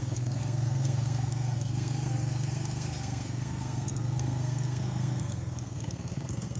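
Motorcycle engine running steadily under way, heard from the bike itself, with a fast even pulse and scattered light clicks, easing off slightly near the end.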